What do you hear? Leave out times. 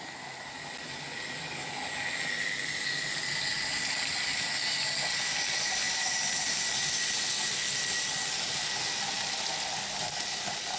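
Märklin H0 model trains running on metal M-track.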